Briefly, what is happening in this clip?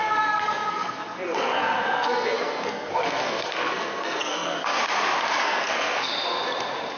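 Badminton doubles rally.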